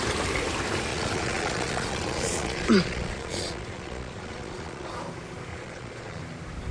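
Small rocky creek trickling and splashing over stones, growing quieter about halfway through. Just past the middle a brief sharp squeak slides quickly downward in pitch, and there is a soft low thump near the end.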